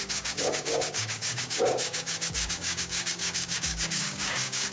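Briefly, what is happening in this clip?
120-grit sandpaper on a large hand sanding block rubbing over cured liquid body filler on a car fender, in steady, rhythmic back-and-forth strokes. The filler is being shaped along the edge of a body line.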